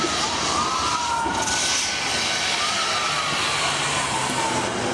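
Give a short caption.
Several police car sirens wailing at once, their pitches sweeping up and down and overlapping.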